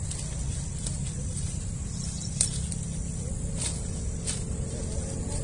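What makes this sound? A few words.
vehicle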